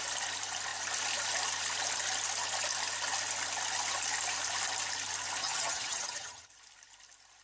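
Water jetting out through the many small holes of a 3D-printed bubble head and splashing into the tank water, the falling streams drawing in air to aerate it. A loud, even splashing that drops abruptly to a much quieter trickle near the end, over a low steady hum.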